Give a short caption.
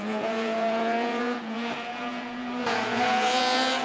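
Race-prepared Fiat 127's small four-cylinder engine driven hard, its revs climbing and dropping again and again as it accelerates, brakes and shifts through a cone slalom.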